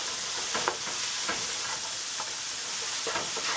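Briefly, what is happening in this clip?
Sliced okra frying and sizzling in a hot nonstick pan, stirred with a wooden spatula that scrapes and knocks against the pan several times over a steady hiss.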